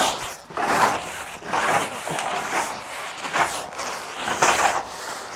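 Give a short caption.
A long-handled broom sweeping debris off a corrugated iron roof.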